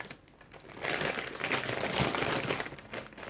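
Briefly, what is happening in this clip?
Foil packaging of Panini Adrenalyn XL trading-card starter packs crinkling in irregular bursts as hands open and handle it, with a few short pauses.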